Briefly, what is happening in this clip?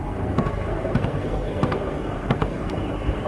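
Scattered faint computer mouse clicks and keyboard taps over a steady low background hum.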